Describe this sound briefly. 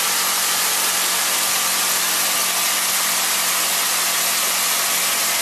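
GAU-17 minigun firing from the door of a UH-1Y Venom helicopter, over the helicopter's steady engine and rotor drone.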